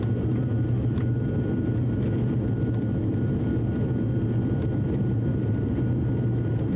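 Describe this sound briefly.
ATR 42-600's twin Pratt & Whitney PW127M turboprop engines and propellers at takeoff power, heard from inside the cabin during the takeoff roll and climb-out.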